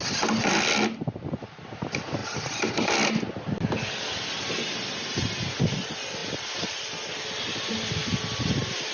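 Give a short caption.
Wooden parts being handled and knocked together during assembly, with many short clicks and knocks. Later on a cordless drill-driver runs in bursts.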